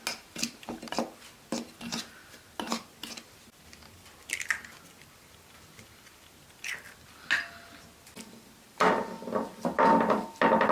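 Kitchen handling sounds during food preparation: scattered light taps and clicks of bowls and utensils, then a louder run of clatter in the last few seconds with a brief ringing of metal, as from a steel bowl.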